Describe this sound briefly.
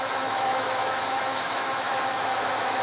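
Self-propelled forage harvester chopping standing maize, running steadily with a constant hum of several tones.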